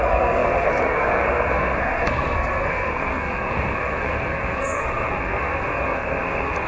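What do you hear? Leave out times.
Steady hiss of receiver noise from an Icom IC-910H transceiver's speaker, cut off sharply above about 3 kHz by the set's SSB filter.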